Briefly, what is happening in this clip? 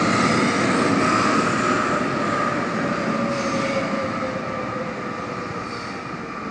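Fertagus double-deck electric multiple unit (two coupled UQE 3500-series sets) arriving and running past along the platform as it slows.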